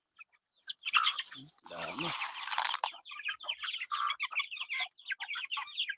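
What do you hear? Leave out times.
A flock of young native chickens peeping and clucking while they feed, a busy stream of short high chirps.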